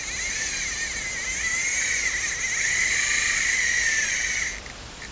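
Fly reel's click drag buzzing steadily as line runs off the spool, its pitch wavering up and down with the speed of the line; it stops about four and a half seconds in.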